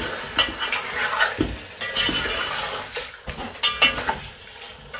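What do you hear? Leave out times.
Black spatula stirring chicken pieces in a metal pot, scraping and knocking against the pot in irregular strokes, over a faint sizzle of the chicken frying.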